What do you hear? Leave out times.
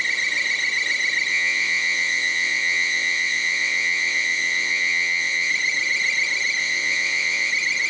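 Lathe cutting tool squealing against the spinning metal workpiece during a turning cut: one loud, high-pitched, steady tone with a slight waver.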